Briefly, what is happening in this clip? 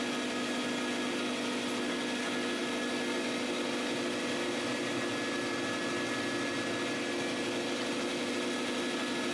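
Vutek UV-curable flatbed printer running while it prints onto a rigid board: a steady mechanical hum with several constant tones over a hiss, unchanging throughout.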